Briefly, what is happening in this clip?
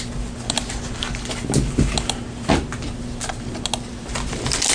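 Light clicks and taps of trading cards being handled.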